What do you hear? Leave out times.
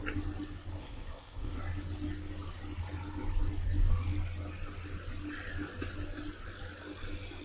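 Low steady hum of background noise.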